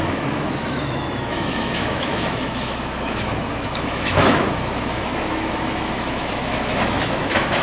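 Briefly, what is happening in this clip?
Mack automated side-loader garbage truck at work: its arm dumps carts into the hopper with several sharp bangs.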